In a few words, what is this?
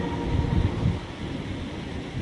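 horn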